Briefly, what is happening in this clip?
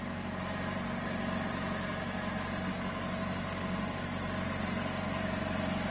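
Kubota compact tractor's diesel engine running steadily as the tractor drives slowly closer, growing gradually louder.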